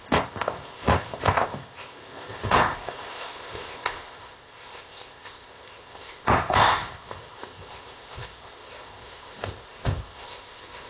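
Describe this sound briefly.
Scattered sharp knocks and bumps from handling a front-loading washing machine's door and drum opening while its rubber door gasket is wiped clean.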